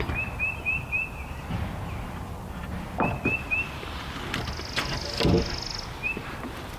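A few sharp wooden knocks as a loose fence-rail board is handled against the fence posts, the loudest about two thirds of the way through. A bird calls in short runs of high chirps, with one higher trill.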